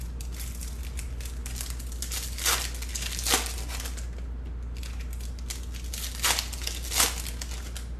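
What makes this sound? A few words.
foil wrapper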